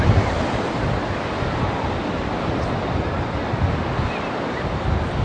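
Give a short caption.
Steady wash of sea surf and wind, with wind gusting unevenly across the microphone.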